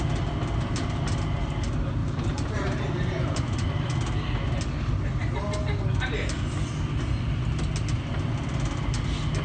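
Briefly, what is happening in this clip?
Rubber-tyred automated people mover (Mitsubishi Crystal Mover) running along its guideway, heard from inside the car: a steady low rumble with a constant motor whine of several held tones, and frequent small clicks and rattles.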